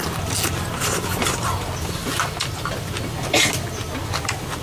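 A person eating soup: quiet mouth and chewing sounds, with two sharp clicks of a metal spoon against the bowl, the louder about halfway through and another near the end.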